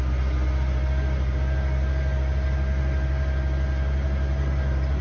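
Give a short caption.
Vehicle engine running steadily, heard from inside the cabin.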